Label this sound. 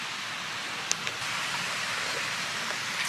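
footsteps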